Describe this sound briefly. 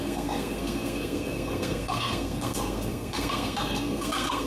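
A spoon scraping and clicking against a small container of tomato paste as the paste is scooped out into a multicooker bowl.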